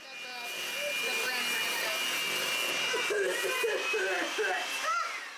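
Aerosol spray can hissing in one long continuous spray with a thin whistle on top. It fades out about five seconds in as the spray stops.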